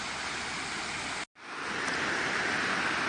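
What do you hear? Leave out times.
Steady rushing of river water pouring over a low spillway.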